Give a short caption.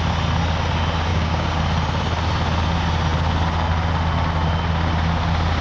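NH90 tactical transport helicopter running on the ground, its twin turboshaft engines and main and tail rotors turning steadily. It makes a deep, even rotor drone with a thin steady turbine whine above it.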